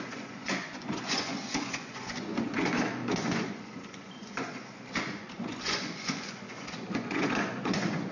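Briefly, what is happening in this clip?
SPOT Tippy Pack table-top strapping machine cycling again and again as it straps stacks of plastic IC trays with PP strap.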